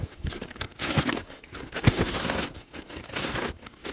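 Newspaper being crumpled and stuffed into a cardboard box as packing padding, in irregular rustling bursts.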